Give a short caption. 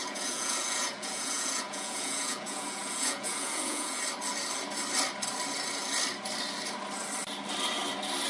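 Burt wood lathe running while a gouge cuts into a spinning wooden vase blank: continuous scraping and shaving of wood over a steady motor hum, with many short sharp ticks throughout.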